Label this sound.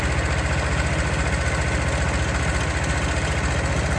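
tractor engine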